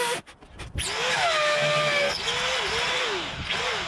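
Cordless drill boring into the concrete step with a masonry bit: a short run, a brief pause, then a longer run of about three seconds, the motor's pitch sagging and wavering as the bit bites.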